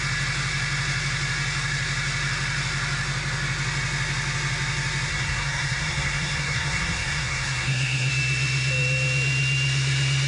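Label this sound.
diesel engine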